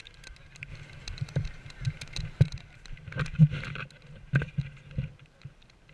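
Footsteps and rustling, with irregular knocks and scrapes as a helmet-mounted camera is jostled and handled; the loudest knocks come about two and a half and three and a half seconds in.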